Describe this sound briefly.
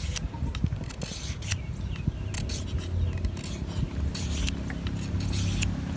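A knife shaving a thin strip of bamboo: a run of short, irregular scraping strokes.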